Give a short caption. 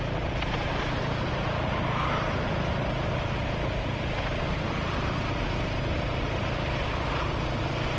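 Royal Enfield Hunter 350's single-cylinder engine running steadily under way on the road.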